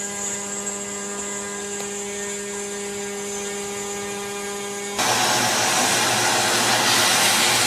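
Snapmaker A350T CNC spindle running steadily while its end mill cuts plywood: a steady hum with a few higher fixed tones. About five seconds in, this gives way to a vacuum cleaner running, a louder even hiss with a low hum, as sawdust is sucked off the cut part.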